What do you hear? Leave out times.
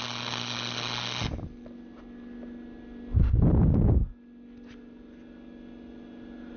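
Flux-core wire-feed welder arc sizzling in three runs.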